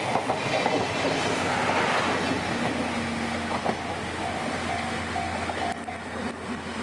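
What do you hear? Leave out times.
D51 steam locomotive passing close by.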